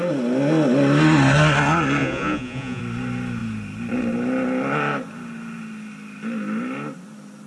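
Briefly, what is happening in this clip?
Off-road race vehicles' engines passing at speed over whoops, the engine note rising and falling rapidly with the throttle.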